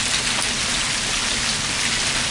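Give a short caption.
Steady rain falling: an even hiss, with now and then a single drop landing as a sharp tick.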